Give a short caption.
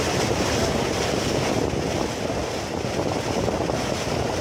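Speedboat under way at speed: a steady, loud rush of engine and water against the hull, with wind buffeting the microphone.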